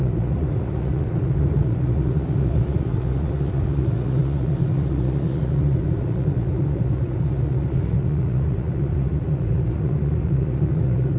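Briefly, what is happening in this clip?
Steady low rumble of a car cruising at highway speed, engine and tyre-on-road noise heard from inside the cabin.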